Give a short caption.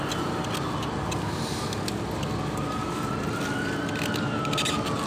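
Emergency vehicle siren wailing.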